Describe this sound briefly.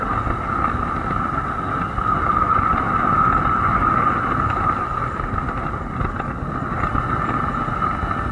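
Lionel model train running on its track, heard from a camera riding aboard.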